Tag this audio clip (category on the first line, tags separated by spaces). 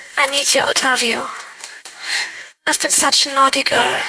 Speech > Solo speech
naughty girl sexy woman